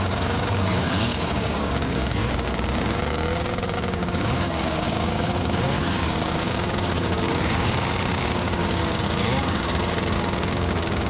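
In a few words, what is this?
motorcycle engine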